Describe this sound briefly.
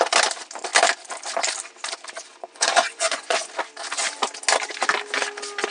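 Cardboard shipping box being torn open by hand: packing tape and cardboard ripping and flaps pulled back, a rapid, irregular run of scrapes and crackles.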